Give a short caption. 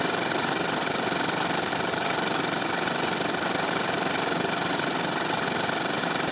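Small stationary engine of a belt-driven concrete mixer running steadily at a constant speed.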